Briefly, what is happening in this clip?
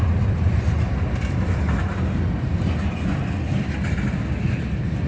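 Slow-moving freight cars being shoved past on the adjacent track: steel wheels rumbling over the rails, with a few faint short squeaks.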